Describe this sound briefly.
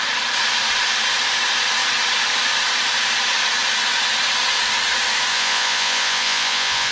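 Small electric motor, driven through an ESC, spinning a 3D-printed propeller near full throttle: a loud, steady whir of motor and rushing air.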